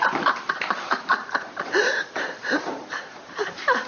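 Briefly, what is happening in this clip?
Cardboard box knocking and scraping on a hardwood floor as a dog pushes it around with its head inside, in many quick clicks and scrapes, with people laughing over it.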